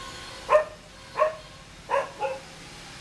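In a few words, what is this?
puppy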